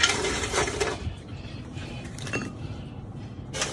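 Light clinks and taps of popcorn chicken pieces being picked off a metal baking sheet by hand and dropped into a bowl, over a steady low hum. The clinks come thickest in the first second and again near the end.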